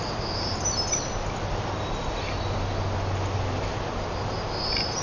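Steady outdoor background hiss, with a few short, high bird chirps about half a second to a second in and again near the end.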